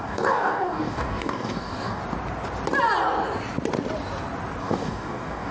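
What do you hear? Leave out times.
Tennis rally.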